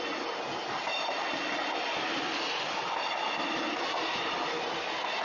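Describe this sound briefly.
Six-car X'Trapolis 100 electric suburban train passing close by, its wheels clicking over rail joints in an uneven clickety-clack over a steady running rumble.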